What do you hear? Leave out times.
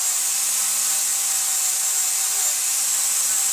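Angle grinder with a sanding disc on a backing pad running and sanding the live edge of an ash slab: a steady high whine with a rubbing hiss that pulses in loudness as the disc is worked along the wood.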